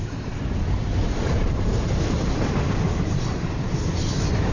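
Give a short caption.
Double-stack container train's well cars rolling past.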